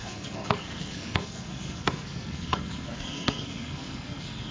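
A ball being tapped along a hard outdoor sports court: six sharp knocks, evenly spaced about two-thirds of a second apart, stopping about three and a half seconds in.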